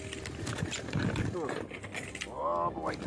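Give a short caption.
Loaded mountain bike rattling and clattering over rough, brushy singletrack, with many sharp clicks and knocks.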